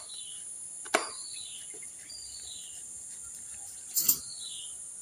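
Light clicks of a screwdriver working the air-filter cover screws of a grass-cutter engine: two faint ones and a louder clack about four seconds in. A bird repeats a short falling chirp several times in the background.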